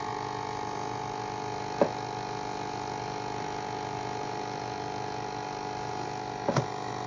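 Steady hum with several held tones, broken by one short click about two seconds in and a quick double click near the end.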